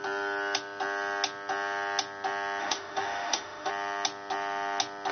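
Resanta SPN-600 relay-type voltage stabilizer buzzing steadily from its transformer, with its relays clicking over and over, about two to three times a second, as the hum dips and returns. It keeps going into protection with an error, a fault tied to a lightning-burnt circuit trace that controls the switching between the transformer windings.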